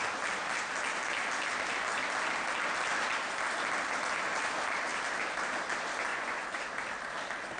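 Audience applauding, the clapping tapering off near the end.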